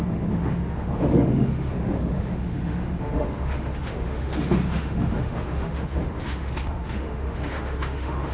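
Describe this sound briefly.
Commuter train running along the line, heard from inside the carriage: a steady low rumble of the train in motion.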